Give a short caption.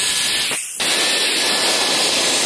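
Electric saw running steadily with a hissing whir while cutting wooden chair legs to an angle.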